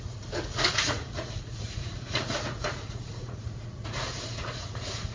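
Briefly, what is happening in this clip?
Paper rustling and crinkling in short, scattered bursts as cards are slipped into envelopes.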